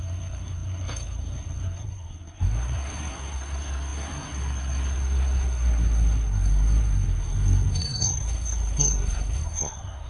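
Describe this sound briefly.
A car's engine running under load as it tows a stalled car out on a strap.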